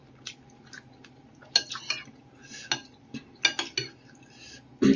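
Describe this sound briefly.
Stainless steel spoon clinking and scraping against a ceramic bowl of noodle soup: a series of light, irregular clinks as the spoon stirs and scoops.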